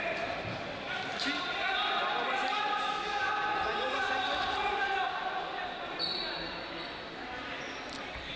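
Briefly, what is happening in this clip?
Indoor hockey play echoing in a sports hall: sharp, irregular clicks of sticks hitting the ball, with voices calling across the hall.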